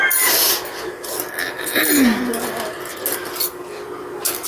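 A woman's breathy, suppressed laughter: a wheezy exhale near the start, then a short voiced sound falling in pitch about two seconds in. A few faint clicks follow near the end.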